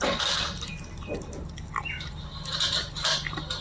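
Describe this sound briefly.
A dog chewing and mouthing a piece of chicken with rice.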